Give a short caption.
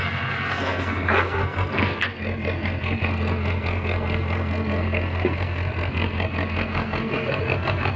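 Tracked hydraulic excavator's diesel engine running steadily, its pitch and load shifting a few times, with several sharp knocks over the hum.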